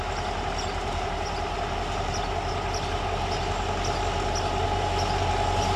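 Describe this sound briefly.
Diesel locomotive hauling passenger coaches as it approaches, its engine a steady drone that grows gradually louder as it comes closer.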